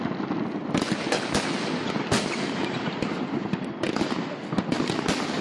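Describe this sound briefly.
Aerial fireworks display at full barrage: many shells bursting in quick succession, a dense, unbroken run of loud bangs.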